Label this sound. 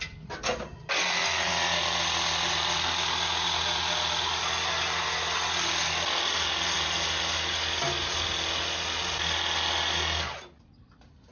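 electric motor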